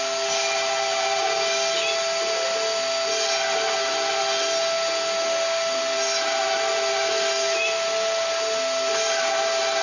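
CNC router machining holes in an MDF pegboard: the spindle runs with a steady whine while the stepper motors whine in short, changing tones as the gantry moves between holes. A brief cutting rasp comes roughly every second and a half as the bit plunges into the board, over a steady hiss.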